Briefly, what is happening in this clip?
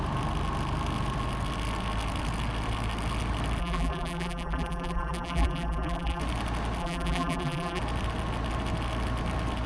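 Motorcycle running steadily while under way: a loud, even engine and road noise with a deep low rumble.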